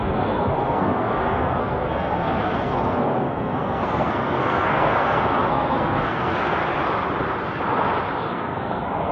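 Steady distant drone of the diesel locomotives hauling an approaching coal train, swelling slightly midway.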